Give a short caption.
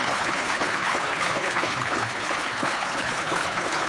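Concert hall audience applauding steadily.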